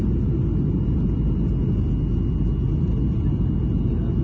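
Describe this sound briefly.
Jet airliner cabin noise on landing approach: a loud, steady low rumble of engines and rushing air, heard from inside the cabin.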